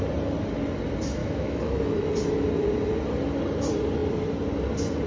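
Aquablast 1215 wet blasting cabinet in use: the blast gun sprays water-borne abrasive slurry onto a metal part, a loud steady hiss with a low machine hum underneath.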